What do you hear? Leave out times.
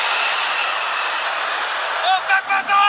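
Jet airliner flying low overhead.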